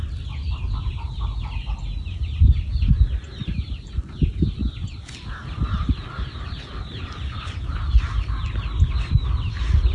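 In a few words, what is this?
chicken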